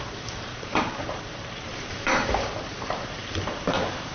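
A wooden spoon stirring vegetables in a frying pan, in a few short scrapes; the loudest comes a little over two seconds in.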